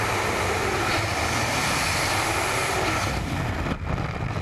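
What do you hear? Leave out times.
Skydiving freefall wind noise.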